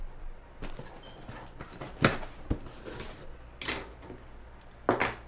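A cardboard shipping box being opened by hand: flaps folded back and the packing inside handled, giving four short scrapes and knocks, the loudest about two seconds in.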